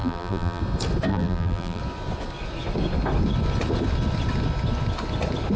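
Wind buffeting the microphone on a small fishing boat at sea, with a low rumbling wash and several sharp knocks.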